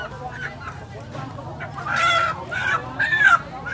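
Live chickens squawking: two loud calls, the first about halfway through and the second just past three seconds.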